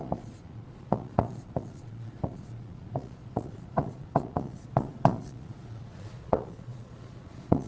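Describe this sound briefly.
A stylus writing on a touchscreen display.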